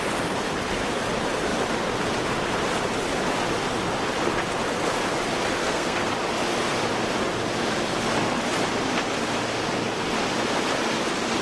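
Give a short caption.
Steady rush of breaking waves and boat-wake spray, with some wind on the microphone.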